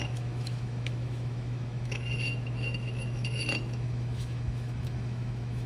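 Steel parts of a boiler feed pump clinking as the bearing cap is slid by hand down the shaft into the seat ring holder: a few light metallic clicks, then a ringing clink for over a second about two seconds in, over a steady low hum.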